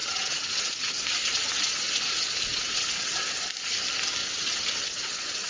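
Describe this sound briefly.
Food frying and sizzling steadily in cast-iron cookware, a continuous hiss with many fine crackles and pops.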